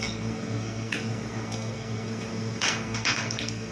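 Sharp clicks and clacks from eating at a table: one about a second in, then a quick cluster of louder ones around three seconds. A steady low hum sits under them.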